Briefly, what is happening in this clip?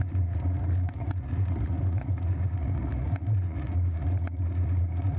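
Loud, steady droning rumble of a bicycle rolling on wet pavement, picked up through a seat-post-mounted GoPro Hero 2 in its sealed housing: road vibration and wind, with frequent small knocks and rattles.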